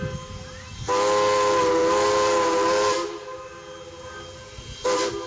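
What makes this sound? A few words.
steam whistle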